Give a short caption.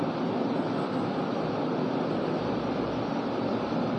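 Steady, even room hiss with no distinct events, the background noise of a small classroom recording.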